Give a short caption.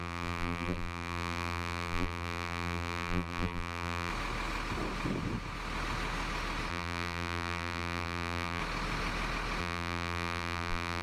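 2001 NovaBUS LFS city bus's Cummins ISC diesel idling, with a steady high whine over it.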